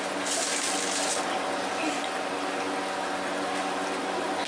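Steady room hum of several fixed tones over a hiss, with a brief rustle of handling from about half a second to one and a half seconds in.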